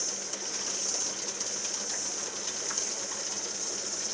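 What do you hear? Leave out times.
Steady high hiss of running aquarium water, with faint scattered ticks like small bubbles breaking.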